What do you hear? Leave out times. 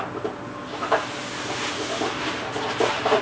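Sports trading cards being handled and set down: soft taps and short rustles.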